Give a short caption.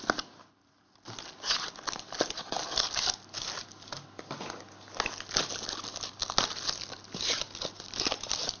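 Foil trading-card pack wrappers and small cardboard card boxes being torn open and crinkled by hand, in irregular bursts of crackling.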